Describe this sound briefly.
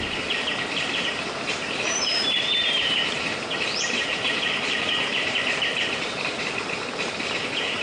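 Insects trilling in a dense, finely pulsed chorus that runs in long stretches with brief breaks, with a few short, high bird chirps scattered through it.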